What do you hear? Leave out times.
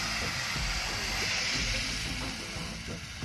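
Steam locomotive blowing steam from its cylinder drain cocks.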